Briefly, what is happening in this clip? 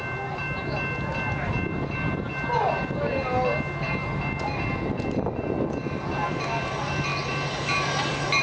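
Metra push-pull commuter train arriving.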